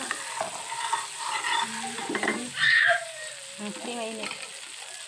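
Food frying in bubbling oil in a nonstick pan, sizzling steadily while a spoon stirs and knocks against the pan. A brief louder burst comes about three seconds in.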